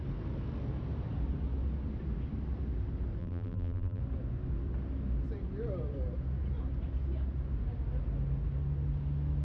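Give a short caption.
City road traffic: a steady rumble of vehicles running past.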